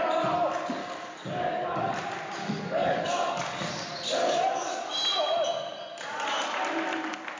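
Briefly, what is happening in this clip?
Basketball game sounds in an echoing gym: the ball bouncing on the court and players calling out.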